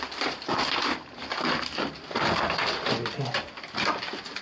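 Irregular crunching and scuffing footsteps on loose rock, a few steps a second.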